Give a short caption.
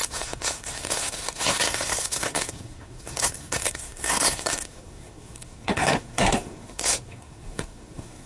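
A large knife cutting a whole raw cabbage in half on a steel plate: crisp crunching and tearing as the blade goes through the leaves.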